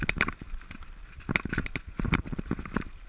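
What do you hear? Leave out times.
Mountain bike rattling down a rocky dirt trail: tyres crunching over stones and loose earth, with loud, irregular knocks and clatter as the bike hits rocks.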